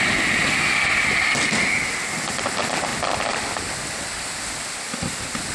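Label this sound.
fireworks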